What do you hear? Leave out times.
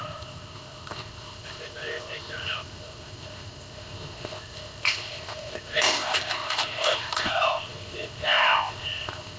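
Baseball players shouting chatter at intervals over a steady low hum.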